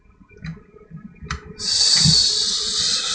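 A person exhaling hard near the microphone: one hissing breath of about two seconds, starting about halfway in and cutting off near the end, just after a faint click.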